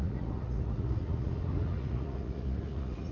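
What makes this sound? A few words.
motor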